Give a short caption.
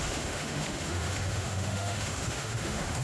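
Shallow sea water lapping and washing around the legs of a wader, with a steady low rumble of wind on the microphone.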